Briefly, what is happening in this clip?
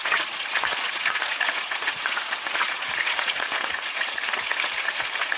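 Food deep-frying in hot oil in a wok: a dense, crackling sizzle full of sharp pops.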